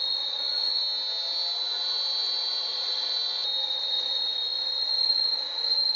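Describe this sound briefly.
Electric lathe motor running on a variable frequency drive at its default carrier frequency. A loud, steady high-pitched whine comes from the drive's switching, and fainter tones rise and fall as the speed knob is turned. This is the harmonic noise the motor makes at that setting, a disappointment to the owner.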